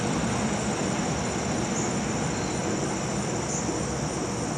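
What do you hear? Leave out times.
A steady high-pitched insect chorus from the grass, with faint regular pulses.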